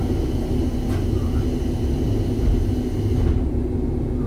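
Diesel railcar's Komatsu replacement engine idling, heard from inside the passenger cabin as the KiHa 40 8000-series car stands at a platform: a steady low rumble. A high hiss over it cuts off about three and a half seconds in.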